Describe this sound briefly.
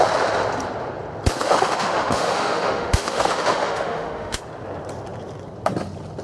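Shotgun firing at clay targets.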